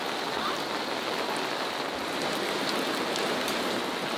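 Steady rain falling on leafy foliage, with many small individual drop hits.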